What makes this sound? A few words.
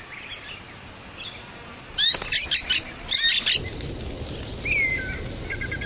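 parrot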